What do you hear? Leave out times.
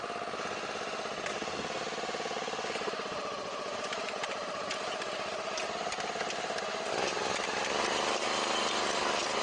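Engine of a tobacco transplanting machine running.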